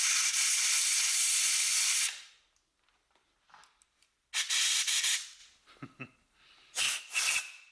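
Compressed-air blow gun blasting chips and tapping lube out of a freshly tapped hole in a cast iron vise: one long hiss of about two and a half seconds, then two shorter blasts about four and a half seconds in and near the end.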